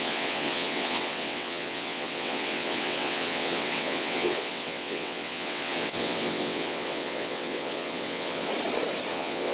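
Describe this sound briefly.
Shallow mountain river rushing over rocks, a steady wash of water noise.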